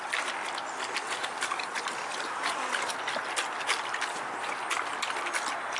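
Beagle eating kibble from a stainless steel bowl, fast: rapid, irregular crunches and clicks against the metal, several a second.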